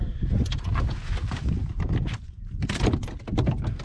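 Knocks and clattering of gear being handled aboard a small fiberglass boat, in clusters about a second in and again near three seconds in, over a low wind rumble on the microphone.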